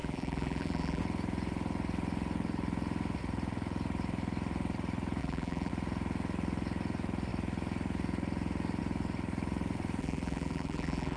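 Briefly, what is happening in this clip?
Small gasoline engine on a portable band sawmill running steadily at an even speed.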